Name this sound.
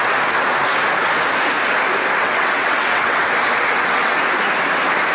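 audience applause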